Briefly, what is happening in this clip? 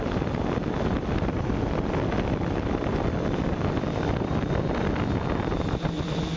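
Hexacopter's electric motors and propellers buzzing in flight, heard from the camera on board, with a steady low hum that fades and comes back as the motor speed shifts. Wind buffets the microphone throughout.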